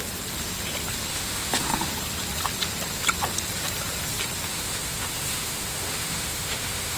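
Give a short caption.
Broth simmering in a charcoal-heated moo kratha pan, a steady bubbling hiss, with a few scattered clicks of chopsticks against the pan and bowls.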